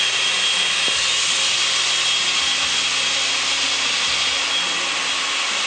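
Electric countertop blender running steadily at a constant pitch, puréeing cooked green tomatoes into a smooth salsa.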